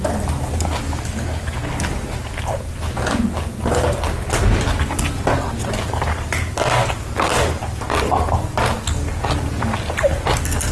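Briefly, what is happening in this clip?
Eating at a table: chopsticks and a metal spoon clicking against dishes and bowls in scattered sharp clicks, over a steady low hum.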